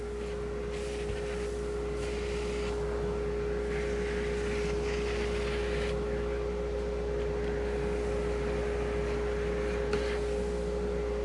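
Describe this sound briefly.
CNC router spindle running with a steady whine as its bit cuts ring grooves into a board glued up from scrap wood strips. Over it, the hiss of a vacuum hose sucking up the sawdust swells and fades as the nozzle moves across the board.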